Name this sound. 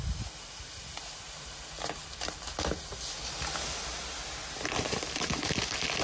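pouring sand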